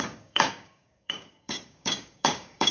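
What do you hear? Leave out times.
Stone pestle pounding garlic, lemongrass, turmeric and galangal into a curry paste in a stone mortar.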